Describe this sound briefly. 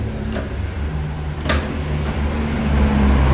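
A few sharp, light clicks from a homemade go-kart steering linkage as the steering arm swings and its tie rods and rod-end ball joints shift, over a steady low hum.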